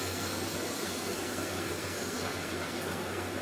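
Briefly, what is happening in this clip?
Cabin noise inside a Boeing 767-300 taxiing: a steady low hum from its Rolls-Royce RB211 engines at taxi thrust over the rumble of the wheels rolling along the taxiway.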